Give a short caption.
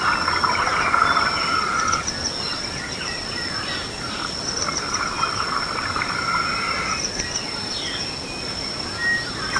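Dawn chorus in the Selous bush in Tanzania: many birds calling and singing over one another, above a steady high-pitched insect trill.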